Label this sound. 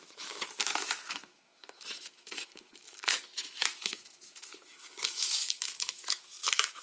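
plastic wrap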